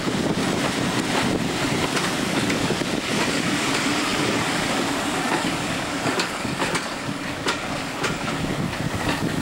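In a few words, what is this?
diesel locomotive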